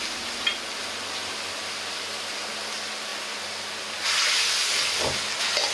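Steady hiss of a wok of seafood and vegetable sauce simmering over a gas burner. About three and a half seconds in it grows louder as starch-water slurry is poured in from a metal ladle and stirred, with a knock of the ladle against the wok.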